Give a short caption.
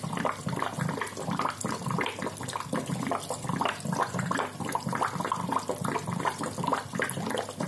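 Aquarium bubbler: air bubbling up through the tank water with a steady, continuous gurgle of many small pops.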